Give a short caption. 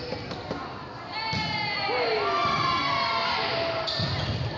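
Volleyball rally on a hardwood gym floor, echoing in a large hall: short high shoe squeaks and sharp ball hits.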